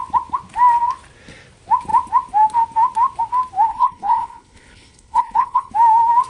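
Seven-week-old Airedale terrier puppies whining in short, high, rising whimpers. They come in three bursts: a few calls, then a quick run of about three or four a second, then a few more ending in a longer whine.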